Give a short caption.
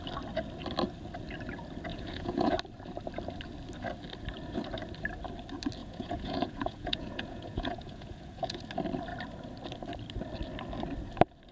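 Muffled underwater noise heard through a waterproof camera housing: a steady water rush with scattered clicks and crackles.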